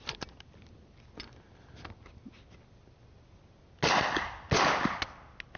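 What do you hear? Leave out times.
A few light metallic clicks of the carbine being handled.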